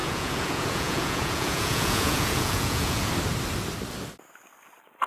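A loud, even rushing noise like surf, which cuts off suddenly about four seconds in. A sharp click follows near the end.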